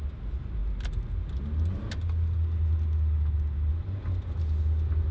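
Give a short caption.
A 2002 Mitsubishi Lancer's 2.0-litre four-cylinder with automatic transmission, heard from inside the cabin while driving, with a heavy low drone.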